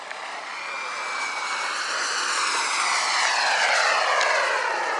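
Radio-controlled model aircraft flying past, its engine sound growing to its loudest about four seconds in and then dropping in pitch as it passes and moves away.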